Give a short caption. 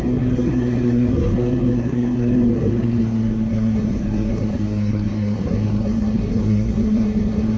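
Off-road vehicle's engine running under load, heard from inside the cab as a steady drone.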